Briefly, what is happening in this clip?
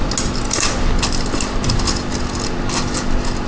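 Thin-wire LED fairy lights being handled and arranged inside a clear acrylic cake separator: scattered light clicks and ticks as the wire and tiny bulbs tap against the acrylic, over a faint steady hum.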